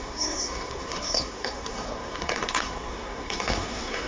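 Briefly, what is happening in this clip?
Small dog giving a couple of short whining yelps early on, amid repeated high-pitched chirps.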